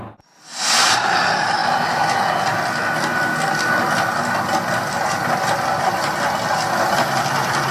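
The sound drops out briefly near the start, then a loud, steady rush of noise from the Mirage's man-made volcano erupting, its rows of gas flames burning along the lagoon.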